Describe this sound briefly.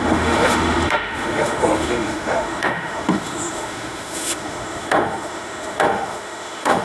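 A machete chopping through a gillbacker catfish on a wooden bench.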